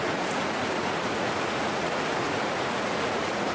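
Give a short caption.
River rapids: a steady rush of water tumbling over rocks, with no breaks or changes.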